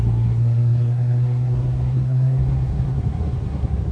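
Volvo B9TL double-decker bus on the move, heard from the upper deck: a steady low engine drone over road noise, dropping to a lower note about three seconds in.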